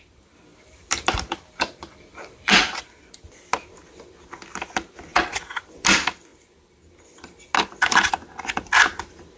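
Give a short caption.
Plastic quick-connect spray nozzles of a Sun Joe SPX3000 electric pressure washer being pressed into the plastic storage slots on its frame: a dozen or so sharp clicks and knocks, irregularly spaced.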